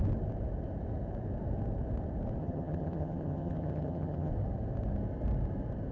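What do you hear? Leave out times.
Steady road and engine noise heard inside a car's cabin at expressway speed.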